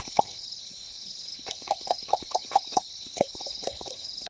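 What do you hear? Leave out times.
Forest night chorus of insects and frogs.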